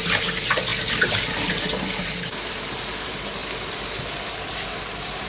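Tap water running onto rice in a metal sieve as it is rinsed by hand. About halfway through, this gives way to a quieter frying-pan sizzle as chopped spring onion, garlic and zucchini pulp cook in olive oil and are stirred with a wooden spoon.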